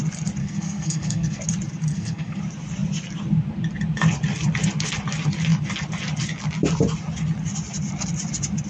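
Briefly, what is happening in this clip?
Small clicks, scratches and handling noises of the float-chamber screws being undone on a scooter's two-stroke carburettor, with a few sharper knocks.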